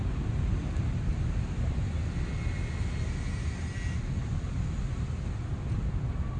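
Steady outdoor background rumble, with a brighter hiss swelling briefly in the middle.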